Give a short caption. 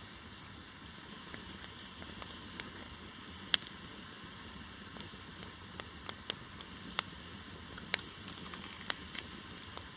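Wood campfire crackling: irregular sharp pops, a dozen or so, over a steady hiss.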